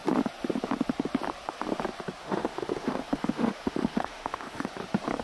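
Footsteps crunching in a thin layer of freshly fallen snow on a wooden boardwalk, a crisp crunch with each step at a steady walking pace.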